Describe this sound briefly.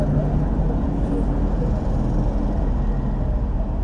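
A car driving at low speed on city streets: steady low road and engine noise whose pitch shifts up and down with speed.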